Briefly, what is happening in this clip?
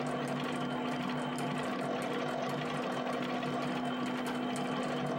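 HP 7585B pen plotter drawing a field of dots: the pen taps rapidly up and down on the paper, a fast, even chatter, over a steady hum from the motors driving the pen carriage and rolling the paper back and forth.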